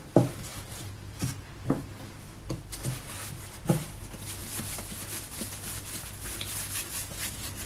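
Hands shaping a ball of bread dough on a countertop: about five faint soft pats as the dough is folded and pressed down in the first four seconds, then quiet rubbing as it is rounded between the palms.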